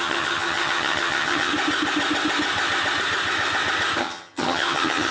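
Piaggio SKR 125 scooter's electric starter cranking the engine with an even pulsing rhythm, in two goes with a short break about four seconds in. The engine does not catch: the scooter won't start.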